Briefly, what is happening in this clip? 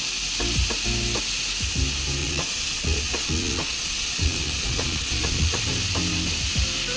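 Shredded carrots, zucchini and onion sizzling in oil in a large metal pan while being stirred and tossed with a silicone spatula: a steady sizzle with frequent knocks and scrapes of the spatula against the pan.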